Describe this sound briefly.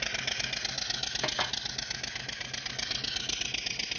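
Antique-reproduction steam engine with a 3-inch bore and 4-inch stroke running with its cylinder drain valves open, blowing steam and water out of the cylinder in a loud, rapidly pulsing hiss that keeps time with the strokes. This is the cylinder being cleared of condensate.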